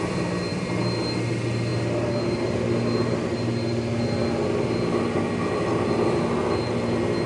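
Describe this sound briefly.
Rubber-processing machinery running steadily: a continuous mechanical rumble with a low hum that drops out briefly now and then, and a faint high whine.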